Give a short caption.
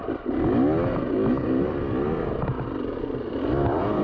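Dirt bike engine revving up and down over and over, working under load on a steep rocky climb.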